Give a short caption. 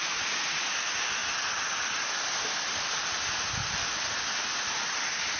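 Waterfall pouring down a rock face into a pool: a steady, even rush of falling water, mostly high and hissing.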